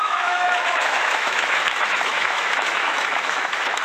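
Crowd applause, a dense steady clapping, with a short whistle at the start.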